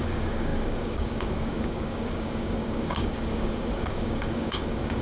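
About six sharp clicks of a computer mouse, irregularly spaced, over a faint steady low hum.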